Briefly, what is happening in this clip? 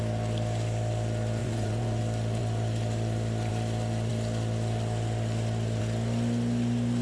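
Boat outboard motor running at a steady cruising speed with the rush of the wake against the hull.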